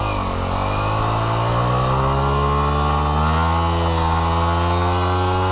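Yamaha R15 V3's single-cylinder engine revved hard and held at high revs for several seconds, climbing slowly and dropping away near the end, as the rear tyre is spun in the mud to dig a rut.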